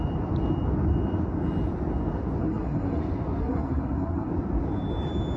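CRRC light-rail tram running, a steady low rumble, with a faint high whine coming in near the end.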